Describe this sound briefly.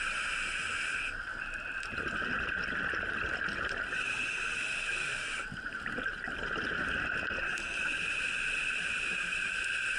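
Scuba diver breathing underwater through a regulator.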